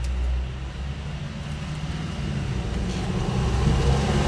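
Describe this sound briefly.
A motor vehicle passing.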